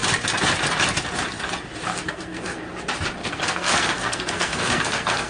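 Aluminium foil crinkling and rustling as roasted green beans are shaken out of it onto plates, with small crackles throughout.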